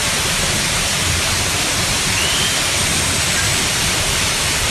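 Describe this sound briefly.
Small waterfall pouring over rock into a pool: a steady, even rush of falling and splashing water.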